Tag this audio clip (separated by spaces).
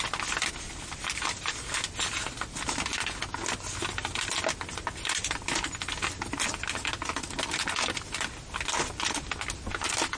crumple field-recording paper